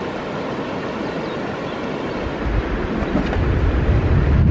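Steady rushing of a shallow, rocky stream. From about halfway in, low gusts of wind buffet the microphone and grow louder.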